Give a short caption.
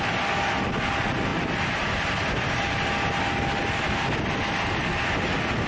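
Steady drone of a light propeller aircraft's engine, with wind noise on the microphone.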